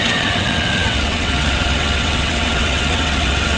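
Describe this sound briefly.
The 1989 Dodge D150's 3.9-litre V6 gas engine starting and running.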